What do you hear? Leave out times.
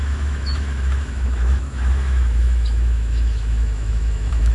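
Low, steady vehicle engine rumble, as of an off-road truck crawling slowly.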